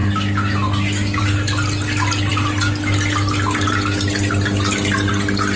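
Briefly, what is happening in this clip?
Aquarium water trickling and bubbling at the surface by the filter, with a steady low electric hum from the tank's pump underneath.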